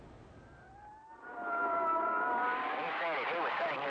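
Siren winding up and holding a wail, then a loud din of crowd voices and traffic, from archival 1963 film sound.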